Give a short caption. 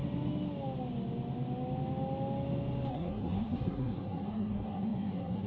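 MAN Lion's City A21 NL273 CNG city bus heard from inside.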